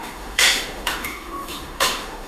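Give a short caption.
Eating utensil clinking and scraping against a plate in irregular sharp strikes, a dozen or so, some of them loud.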